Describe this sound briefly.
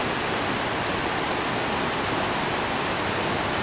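Steady rushing of river water, an even unbroken hiss.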